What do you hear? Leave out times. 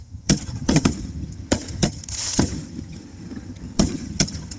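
Aerial fireworks display: shells launching and bursting in an irregular, rapid series of sharp bangs, with a few longer hisses.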